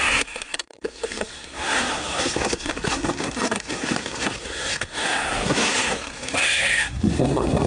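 Clear plastic tackle boxes being handled and slid back into a soft tackle bag: irregular clicks, clatter and scraping of plastic. The sound gets louder and lower near the end.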